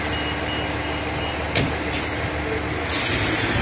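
Fire engine idling, with a faint, quick, repeating beep. Two short knocks come about two seconds in, like a cab door shutting. About three seconds in, a loud hiss of air starts suddenly and carries on, as the air brakes are released.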